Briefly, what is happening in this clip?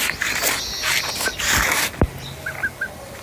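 Aseel chickens calling softly.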